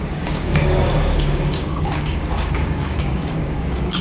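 Close-up wet chewing and lip-smacking of a mouthful of boiled chicken: a string of short, sharp wet mouth clicks, the sharpest about four seconds in.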